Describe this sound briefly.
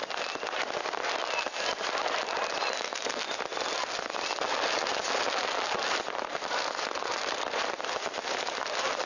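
Many fireworks and firecrackers going off at once: a continuous, dense crackle of overlapping bangs with no break.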